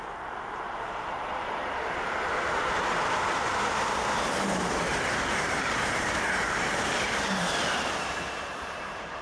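Amtrak Acela Express trainset passing through at high speed without stopping: a rushing roar of wheels and air that swells over about three seconds, holds for about five, then fades away.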